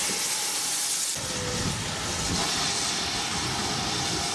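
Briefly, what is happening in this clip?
GWR 5600-class 0-6-2 tank locomotive No. 5619 working its train in: a steady steam hiss over the running of wheels and coaches, growing louder as it comes close.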